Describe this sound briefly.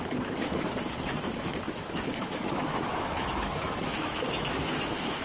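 Rocks sliding and tumbling out of a Volvo FH 540 dump truck's raised tipper body: a continuous rumbling clatter with heavier knocks now and then as large rocks drop onto the pile. The truck's engine runs underneath as a low steady hum.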